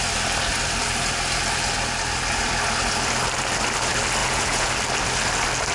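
Minced mutton frying in a pan as blended tomato is poured in and stirred with a wooden spatula: a steady sizzling hiss that grows a little louder about halfway through.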